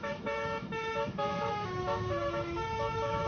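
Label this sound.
bus horn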